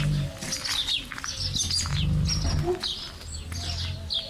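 Small birds chirping in quick, high calls throughout, over a dog's low, steady growl that stops about half a second in and comes back for about two seconds later on.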